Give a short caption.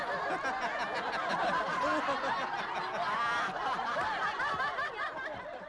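A crowd of men and women laughing loudly together.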